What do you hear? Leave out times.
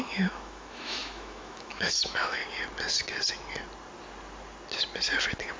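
A man whispering in three short phrases with pauses between them, with a few sharp clicks in the last phrase.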